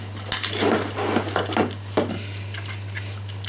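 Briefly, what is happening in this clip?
Handling clicks and knocks of a plastic AA/AAA battery charger and its mains lead being picked up and plugged in.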